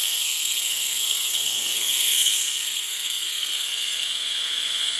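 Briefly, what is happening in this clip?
Loud, steady hiss of compressed air in a pneumatic drum oil dispenser, whose air supply pressurises the closed 200-litre drum to push the liquid out through the hose.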